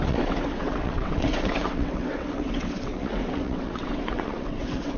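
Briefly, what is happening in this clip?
Commencal Meta TR 29 mountain bike riding a dirt singletrack: steady wind noise on the microphone over tyre noise on dirt.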